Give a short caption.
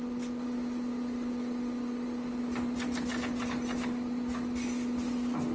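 Multi-head explosion-proof bottle filling machine running a filling cycle on alcohol. A steady hum runs while the bottles fill.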